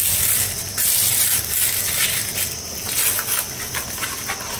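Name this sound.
paper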